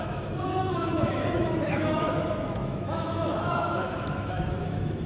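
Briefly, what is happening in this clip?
Voices calling out during a wrestling bout, with a few dull thuds of bodies on the mat.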